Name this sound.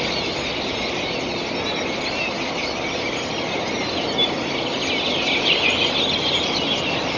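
songbirds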